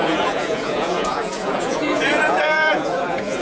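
Crowd chatter: many people talking at once in a crowded bar room, with one man's voice standing out clearer for about a second a little past the middle.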